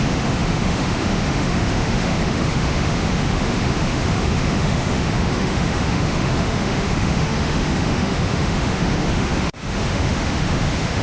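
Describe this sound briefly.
Swollen mountain stream in flash flood after a cloudburst: a steady, loud rushing of floodwater.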